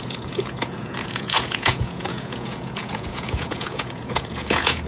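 Plastic wrap on a stack of trading-card top loaders being torn open and crinkled, with a few sharp crackles about one and a half to two seconds in and again near the end.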